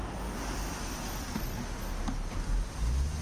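Slow street traffic: cars driving past at low speed, with a car engine note rising near the end as one pulls up toward the speed bump.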